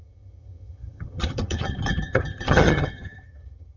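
A fridge door being opened from outside, with a run of clinks, rattles and knocks from glass and cans on the door shelves, loudest just under three seconds in.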